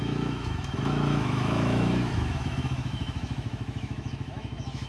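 Motorcycle engine running as the bike rides by on a dirt road. It is loudest from about one to two seconds in as it passes closest, then eases off.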